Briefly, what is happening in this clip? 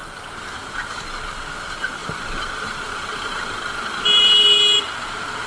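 Steady traffic and motorcycle running noise in slow city traffic.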